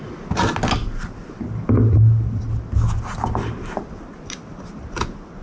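Light clicks, taps and rustles of hands handling a small carbon-fibre drone frame and a small screwdriver while a screw is turned in. Two louder handling bursts come about a half and one and a half seconds in, followed by a few scattered sharp clicks.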